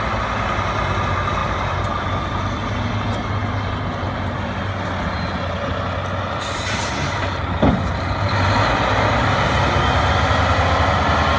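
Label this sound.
semi truck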